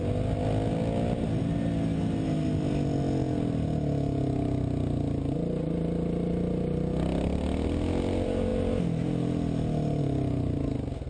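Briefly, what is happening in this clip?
Motorcycle engine running as the bike is ridden, its pitch rising and falling with the throttle.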